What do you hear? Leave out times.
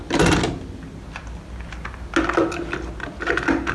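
Mechanical clicks and clunks from a FAITH SX-101 stereo cassette deck being loaded: the cassette door opens on eject, a cassette is pushed into its holder and the door is shut.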